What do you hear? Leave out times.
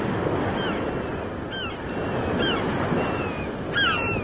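Sea surf washing steadily and slowly growing louder, with short, hooked bird calls repeated over it.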